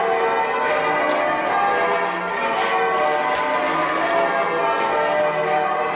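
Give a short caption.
Change ringing on a ring of church bells, most of them cast by Thomas Rudhall in 1773, with a tenor of 20-3-5 in D, heard from the ringing chamber below the bells. The bells strike one after another in a continuous, even rhythm, with the tones overlapping.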